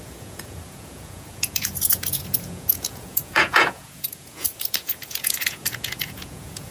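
Small glass nail-polish bottles clicking and clinking as they are handled, with two loud clicks about three and a half seconds in, then a run of lighter clicks as a bottle cap is twisted.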